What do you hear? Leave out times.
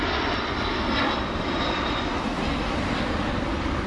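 Boeing 747-400's four Rolls-Royce RB211-524G turbofans at full takeoff power as the jet climbs away.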